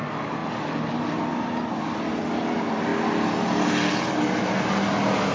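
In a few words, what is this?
race car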